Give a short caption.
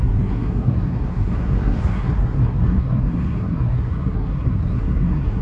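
Steady low road-and-wind rumble of a car driving at city speed, heard from inside the cabin with the windows open.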